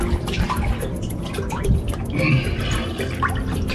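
Water sloshing and lapping close around a camera held at the surface, with irregular small splashes and drips.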